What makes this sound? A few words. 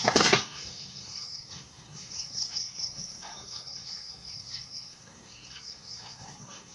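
bubble wrap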